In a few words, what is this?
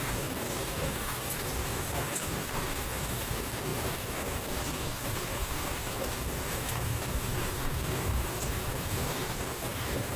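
rain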